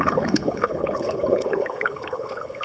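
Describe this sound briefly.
Seawater splashing hard around the camera as it plunges under the surface.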